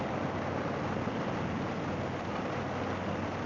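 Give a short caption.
Harley-Davidson Fat Boy's V-twin engine running at a steady cruise, heard from the rider's seat under a steady rush of wind and road noise.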